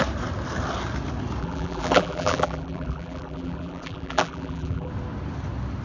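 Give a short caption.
Skateboard wheels rolling on concrete with a steady rumble.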